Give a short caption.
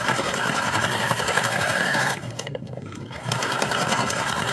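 Electric sewing machine stitching through thick quilted fabric.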